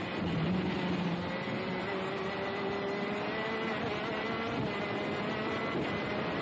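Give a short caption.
KZ shifter kart's 125 cc two-stroke engine at racing speed, its pitch climbing and falling over and over as it accelerates along the straights and slows for corners.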